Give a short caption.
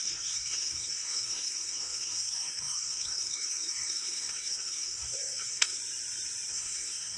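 Steady high chorus of crickets, with scattered faint clicks and knocks over it.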